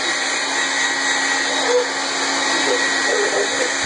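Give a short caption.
Hand-held hair dryer running steadily, a constant rush of blowing air with a steady motor hum.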